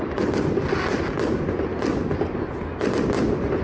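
Aerial firework shells bursting in a fireworks display: a string of sharp bangs at uneven intervals, with a quick cluster of three about three seconds in.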